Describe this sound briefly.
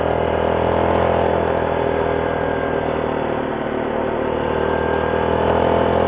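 ATV engines running under way, the pitch rising and falling as the rider speeds up and eases off, with wind on the microphone.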